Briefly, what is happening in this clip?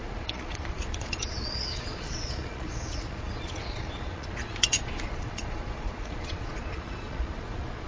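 Scattered sharp clicks of chopsticks and a metal spoon against a ceramic rice bowl and a glass tabletop.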